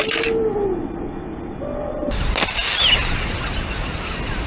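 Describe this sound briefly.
Fireworks going off about five metres away.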